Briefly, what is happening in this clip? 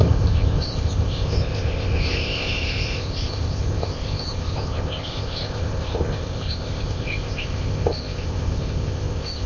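Waterhole bush ambience: many small birds chirping.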